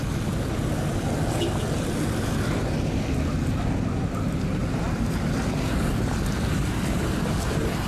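SUVs running and driving off across the lot, a steady low rumble of engines and tyres, mixed with wind buffeting the phone's microphone.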